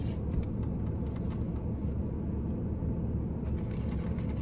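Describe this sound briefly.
Steady low rumble inside a parked car's cabin, with soft rubbing and rustling of hands being cleaned and a few light clicks now and then.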